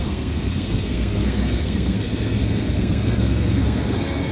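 N scale model piggyback flatcars rolling past on the track, a steady low rumble of wheels on rail.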